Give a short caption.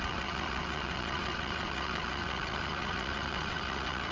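Pickup-based work truck's engine idling steadily.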